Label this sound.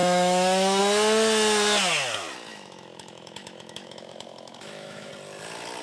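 chainsaw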